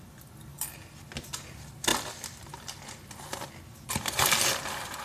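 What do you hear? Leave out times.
Goldfish crackers being chewed.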